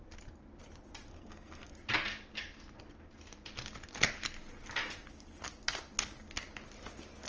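Tarot cards being handled and shuffled: a run of irregular light clicks and papery rustles, with a sharper snap about four seconds in.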